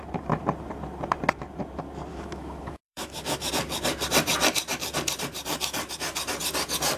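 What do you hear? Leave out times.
A hand tool scraping and rasping in quick strokes, digging the crumbly chipboard core out of a damaged spot in a laminate kitchen countertop to clear the hole for filling.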